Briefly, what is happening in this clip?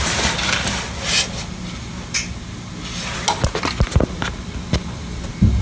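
A sharp click as a switch is flipped.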